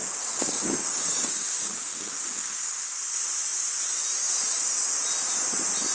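A steady, high-pitched chorus of insects buzzing without a break, with faint low rumbles now and then.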